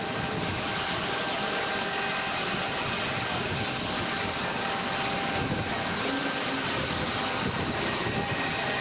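Aircraft turbine noise running steadily, a constant loud rush with a steady high whine over it.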